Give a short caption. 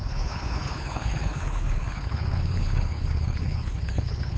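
Harley-Davidson Street 750's V-twin engine running at low speed.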